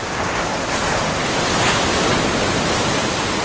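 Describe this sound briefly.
Choppy open water and wind.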